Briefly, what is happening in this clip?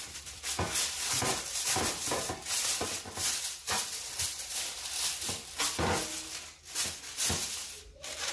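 Aluminium foil crinkling and rustling as it is unfolded by hand and pressed into a metal roasting tray, a dense run of irregular crackles with a few louder ones.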